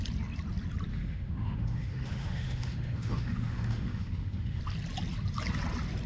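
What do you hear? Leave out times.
Steady low rumble of river ambience with faint, indistinct voices.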